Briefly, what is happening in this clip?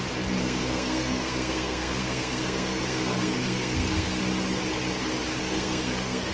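Electric fan running steadily: a low motor hum under an even rush of air.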